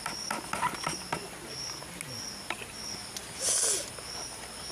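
A weeping old woman: a quick run of sharp clicks, then a loud wet sniff just under four seconds in. Insects chirp in a steady repeating beat behind.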